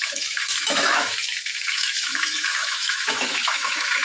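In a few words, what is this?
frying oil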